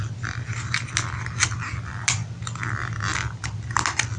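A small cardboard toy box being folded shut by hand: light clicks and taps of the card with soft rustling, and a close pair of sharper clicks about four seconds in.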